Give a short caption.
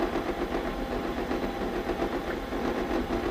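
Artillery Sidewinder X2 3D printer running a print, its stepper motors whirring with rapid changes of direction on the X and Y axes while laying down honeycomb infill; far from loud.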